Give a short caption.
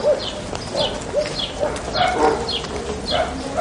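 Birds chirping: a quick, continuing run of short high falling chirps, with lower calls beneath them.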